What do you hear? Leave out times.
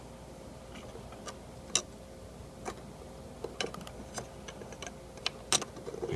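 Small plastic model airplane parts clicking and tapping as the wings and stabilizer of a 1:200 scale Boeing 737-700 model are handled and pushed into place by hand. The clicks come singly at irregular intervals.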